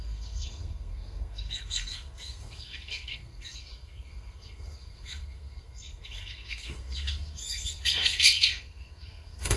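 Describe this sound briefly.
Small birds chirping in short, frequent calls.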